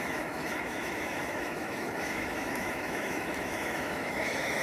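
MSR XGK-EX multi-fuel expedition stove burning at full flame, a steady jet-like rushing noise that gets a little louder near the end.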